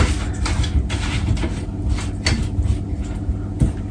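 Hands tossing oiled, parboiled potatoes with herbs in a ceramic roasting dish: soft, irregular squishes and light knocks, with a sharper knock near the end.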